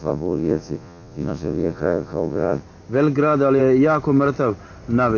Rijeka, Croatia, Archive - Radio 051 Interview, Taxi
Radio 051 interviews in the streets of Rijeka in 1994.
Interviews was recorded and conducted by Goggy Walker, cassette tape was digitising by Robert Merlak. Editing and location input by Damir Kustić.